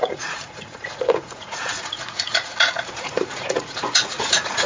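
Hand-milking a goat: a quick, irregular run of short squirts of milk into a pail, with light clinks.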